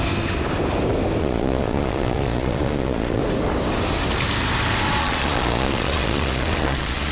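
Motorcycle riding along at steady speed: the engine's low running drone mixed with wind rushing over the microphone.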